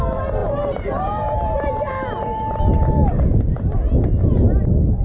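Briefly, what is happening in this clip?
Spectators shouting and cheering, several voices at once, with two long drawn-out yells.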